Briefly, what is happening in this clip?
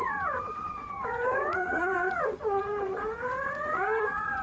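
Newborn German Shepherd puppies whining and squealing while nursing: many high, rising-and-falling cries overlapping one another almost without a break.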